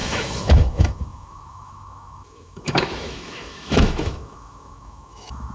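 Rear seat backrest released by its trunk-side button and folding forward, landing with a heavy thud about half a second in; a click and a second, lighter thud follow around two and a half and three and a half seconds in.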